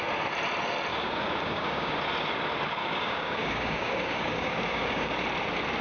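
Engines of road-repair machinery, a dump truck and a road roller, running steadily at the work site, with a deeper engine rumble joining about three seconds in.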